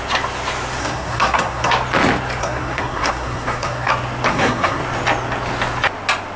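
Scattered light clicks and knocks of an office chair's metal backrest bracket and seat being handled and bolted together.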